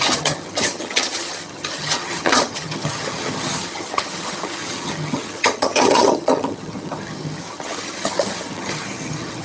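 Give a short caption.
Grooming shears snipping in short, scattered clicks as a small dog's coat is tidied.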